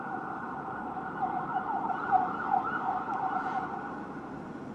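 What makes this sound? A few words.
siren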